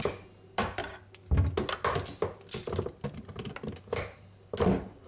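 Sharp metallic clicks and clinks from locking pliers (mole grips) gripping and working a spring hose clip off a dishwasher pump hose. A loud snap comes near the end as the clip comes free.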